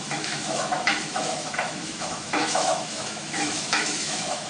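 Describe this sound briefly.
Wooden spoon stirring diced potato, zucchini and carrot in a glazed clay pot, scraping irregularly over a steady sizzle of the vegetables sautéing in hot oil.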